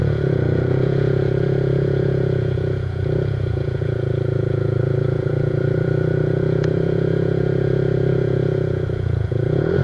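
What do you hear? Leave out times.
Yamaha R15 motorcycle with an aftermarket Akrapovic exhaust running at a steady cruise, its single-cylinder engine note holding even.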